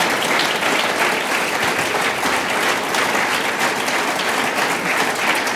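Audience applause: many people clapping at a steady level.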